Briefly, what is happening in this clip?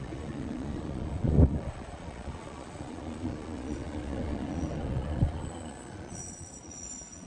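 Class 156 Sprinter diesel multiple unit passing close by, its underfloor diesel engines and wheels rumbling.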